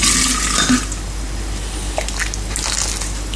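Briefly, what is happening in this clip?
Brine being spooned from a pot into a glass jar of quail eggs: a metal spoon clinks against the pot.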